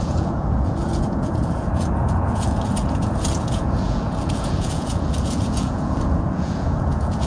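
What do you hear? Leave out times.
Outdoor background: a steady low rumble with frequent light crackling and rustling throughout.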